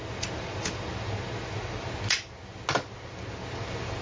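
A handheld lighter clicking as it is struck to light a cigarette: two faint clicks in the first second, a sharp one a little past two seconds in, then a quick double click near three seconds, over a steady low hum.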